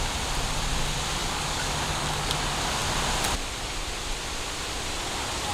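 A small aluminium kettle hissing steadily as it heats on a fire stand. About three seconds in, this gives way to hot water pouring from the kettle into a small metal gooseneck drip kettle, a steady splashing stream.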